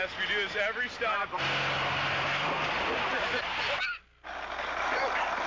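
People talking, then a van on a wet street, its engine and tyres making a dense steady rush. The sound cuts out suddenly about three and a half seconds in and comes back as a steadier rush with a low hum.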